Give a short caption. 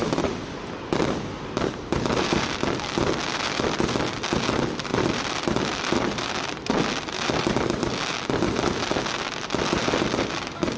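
Fireworks display.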